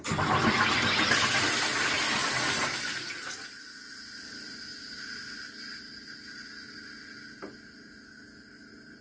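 SodaStream Terra carbonating a bottle of water: CO2 gas rushes into the water with a loud hissing gush for about three seconds, then it fades into a softer fizzing as the bubbles settle. A small click comes about seven and a half seconds in.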